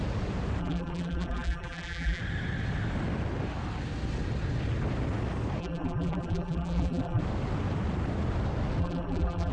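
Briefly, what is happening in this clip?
Honda GX390 single-cylinder four-stroke engine of a Sodikart SR4 rental kart running hard under racing load, heard onboard, with a few short tyre squeals in the corners.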